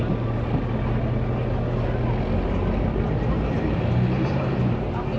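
Ford pickup truck's engine held under throttle while its rear tires spin on the slick, wet boat ramp without getting traction. It runs steadily for a couple of seconds, lets off, then comes on again briefly near the end.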